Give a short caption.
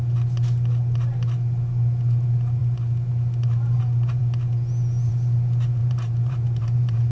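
Steady low electrical hum, with faint scattered clicks and scrapes of steel tweezers picking at the cracked camera lens glass on the back of a Samsung Galaxy S7. The clicks come in clusters.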